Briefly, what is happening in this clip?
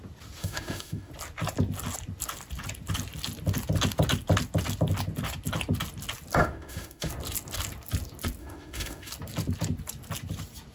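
Hand food preparation with raw ingredients.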